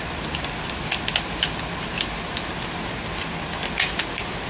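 Light clicks and taps of laser-cut wooden parts of a Nybble robot frame knocking together as they are handled and slid into place, a handful of scattered clicks with the sharpest about four seconds in.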